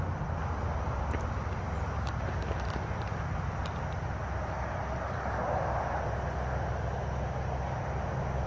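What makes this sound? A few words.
ambient noise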